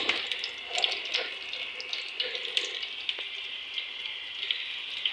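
Gram-flour (besan) batter pakoras deep-frying in hot oil: a light, steady sizzle with fine crackling pops.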